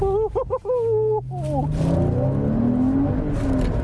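Porsche Cayman S 3.4-litre flat-six engine accelerating, its pitch rising steadily as the revs climb, heard from inside the cabin.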